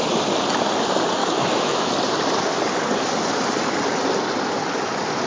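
Flowing trout stream, its current rushing steadily.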